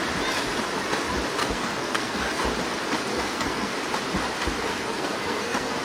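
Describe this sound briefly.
Mountain-stream rapids rushing steadily.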